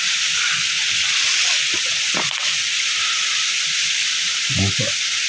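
Steady rushing hiss of a waterfall's falling water, with a single short click a little before two and a half seconds in.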